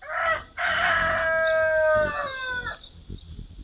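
A loud bird call: a short note, then one long held note that falls in pitch at the end.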